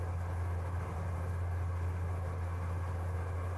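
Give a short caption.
Feed mixer running steadily with a loud low hum while it mixes a batch of pig feed.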